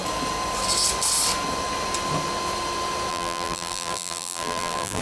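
Short hisses of an aerosol can of white lithium PTFE grease spraying through its straw onto the printer's Y-axis rail: a pair of quick sprays about a second in, and another pair around three and a half to four and a half seconds in. A faint steady high tone runs under them.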